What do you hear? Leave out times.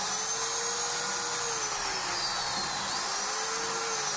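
Cordless drill-driver driving screws.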